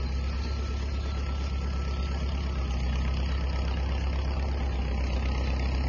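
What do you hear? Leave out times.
Large vehicle engine running steadily with a deep hum.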